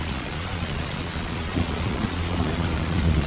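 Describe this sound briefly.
Steady rain with thunder rumbling.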